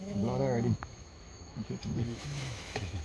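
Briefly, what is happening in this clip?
Men talking and one laughing, over a steady high, thin trill of night insects such as crickets.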